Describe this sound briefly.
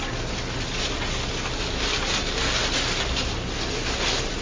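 Ruffled crepe paper rustling in short, scattered crinkles as it is handled and pressed onto cardboard.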